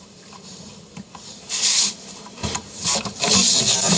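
Soft rustling and rubbing noises in a few short bouts, with a few faint clicks.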